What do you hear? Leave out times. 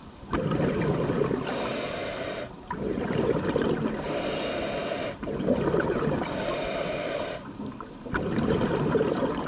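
Scuba diver breathing through a regulator, heard underwater.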